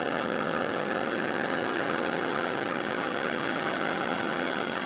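A 125cc motorcycle engine running at a steady cruising speed, a buzzy single engine note over the rush of wind and road noise.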